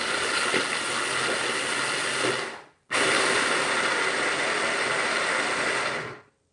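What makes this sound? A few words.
hand blender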